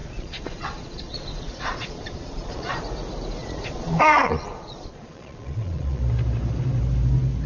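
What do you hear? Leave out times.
Scattered short animal alarm calls over a faint high insect whine.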